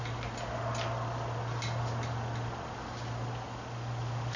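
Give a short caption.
Light metal clicks and taps from the Ford 2N rear axle and brake housing being worked into place.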